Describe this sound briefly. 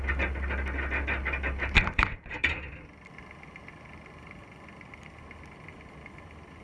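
Splashing and knocking as a wire crab trap carrying a camera in its waterproof housing goes into the water.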